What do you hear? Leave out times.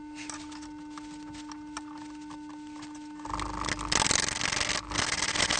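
Turning tool cutting into a large, out-of-round blank of green wood on a wood lathe: a loud hissing rasp of shavings coming off, in passes that stop and start as the blank is roughed round to take the wobble out.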